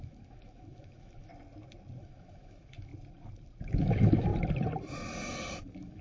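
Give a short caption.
Scuba diver breathing through a regulator, heard underwater.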